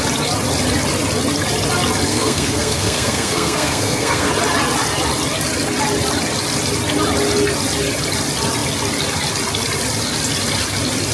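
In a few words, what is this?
running water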